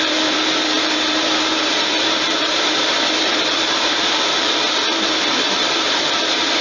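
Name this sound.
blender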